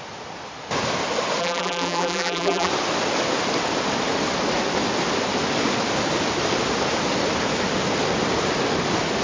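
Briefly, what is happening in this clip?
River in flood: a steady, loud rush of churning floodwater.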